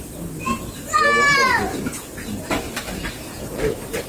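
A single drawn-out animal call a little over a second in, high-pitched and falling in pitch as it ends, over faint background noise.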